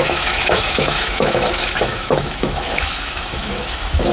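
Slotted spatula stirring and scraping through thick masala gravy in a kadai, the gravy sizzling as yogurt is mixed into it. The spatula strokes come about every half second over a steady sizzle.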